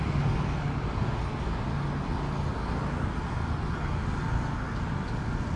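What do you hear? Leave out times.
A steady low engine rumble over a constant outdoor background noise.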